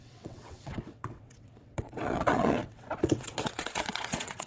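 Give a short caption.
Cardboard hanger box being opened and the cellophane wrapper around a stack of trading cards crinkling and tearing as it is pulled open by hand. It comes in several rustling spells with quiet gaps between.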